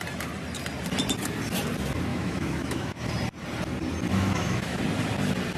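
Steady street traffic noise, with a few light clicks in the first couple of seconds and a brief dropout about three and a half seconds in.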